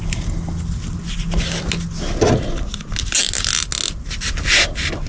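Plastic cable ties being handled and pulled tight, with a quick zipping rasp a little past the middle, amid light scraping and rubbing.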